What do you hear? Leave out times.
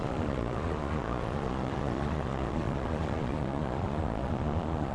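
Fast river water rushing and splashing around a king salmon held in the current.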